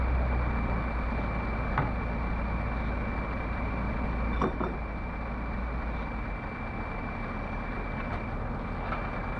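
Heavy diesel engine running steadily at idle, a low rumble that eases off about six and a half seconds in, with two short metallic knocks.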